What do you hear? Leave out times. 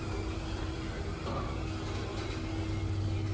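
Heights glass street elevator car running with a steady hum as it travels.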